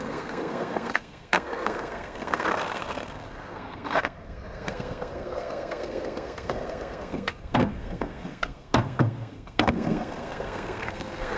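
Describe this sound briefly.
Skateboard wheels rolling on concrete, broken by repeated sharp clacks and thuds of the board hitting the ground.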